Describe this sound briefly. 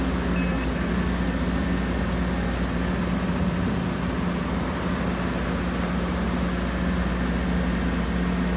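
Case CX210D excavator's diesel engine running steadily under hydraulic work.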